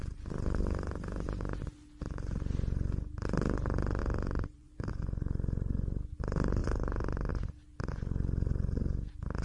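Domestic cat purring close to the microphone, a continuous rumbling purr that breaks briefly about every second and a half as the cat breathes in and out.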